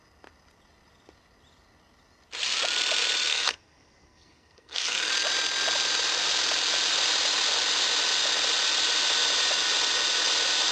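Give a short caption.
Electric drill boring into a wooden strip.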